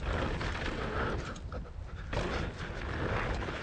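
Mountain bike riding fast down a dirt trail: wind rumbling on the microphone over tyre and chassis rattle, with a sharp knock a little over halfway through.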